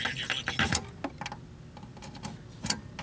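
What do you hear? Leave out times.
Irregular sharp metallic clicks and taps from test leads and tools being handled on a tube amplifier chassis.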